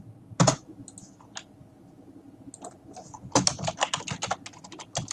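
Typing on a computer keyboard: a couple of separate key presses in the first second, then a quick run of keystrokes from about three and a half seconds in until shortly before the end.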